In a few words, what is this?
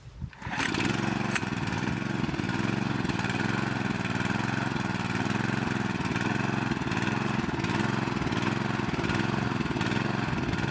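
water pump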